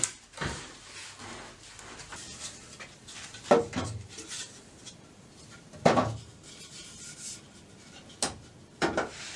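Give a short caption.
A few handsaw strokes and knocks of wood being handled.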